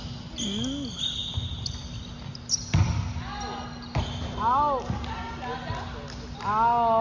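Volleyball rally on a gym floor: the ball is struck with sharp smacks, the loudest about two and a half seconds in and again at about four and a half. Sneakers squeak on the hardwood, and players shout short calls, with one long call near the end.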